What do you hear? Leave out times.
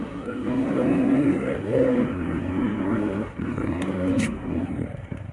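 Enduro dirt bike engine revving up and down again and again as it is ridden over a rocky trail, with stones clattering.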